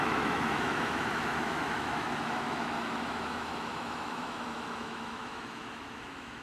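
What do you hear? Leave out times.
Scania Streamline truck pulling a loaded trailer drives past on a wet road.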